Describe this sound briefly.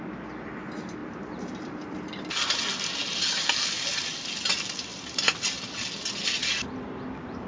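Sizzling like food frying in a hot pan.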